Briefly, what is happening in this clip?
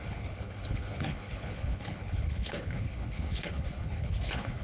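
Metal vegetable peeler scraping the tough rind off a pumpkin in short, irregular strokes, about nine over the span, over a low background rumble.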